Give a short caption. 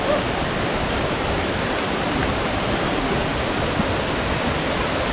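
Steady rushing of flowing water from a forest stream.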